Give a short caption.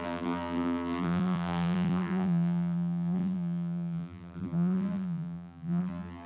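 Rally cars on a gravel stage passing one after another, their engines revving hard and dropping in pitch again and again through gear changes and lifts, with tyres sliding on the loose surface.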